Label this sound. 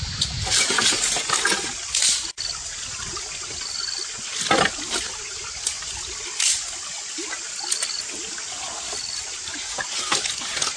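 dry leaves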